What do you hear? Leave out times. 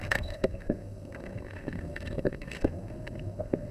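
River water below a weir heard through an underwater camera: a steady, muffled low rush, with about half a dozen sharp clicks and knocks scattered through it. It opens with the tail of a splash as the camera goes under.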